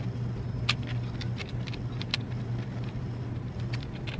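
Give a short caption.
Plastic pony beads clicking against each other and the clear plastic bead tray as they are picked up and threaded onto stretch cord.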